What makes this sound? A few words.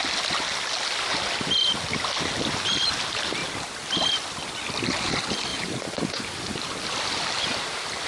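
wind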